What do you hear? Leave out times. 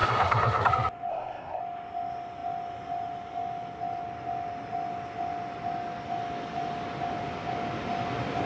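Container freight train passing close by, its wheels clattering over rail joints with a heavy steady rumble.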